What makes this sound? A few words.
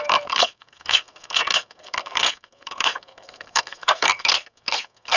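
air tool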